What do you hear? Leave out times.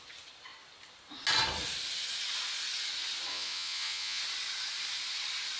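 A sharp click.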